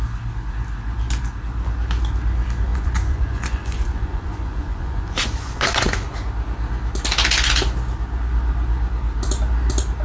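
Scattered clicks of computer keyboard keys and a mouse as text is edited, over a steady low hum, with two short rushes of noise about six and seven and a half seconds in.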